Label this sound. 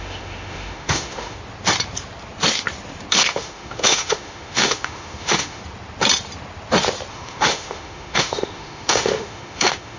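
knocking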